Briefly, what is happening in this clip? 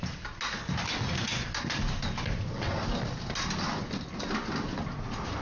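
Scattered light knocks and clicks over a faint steady hiss.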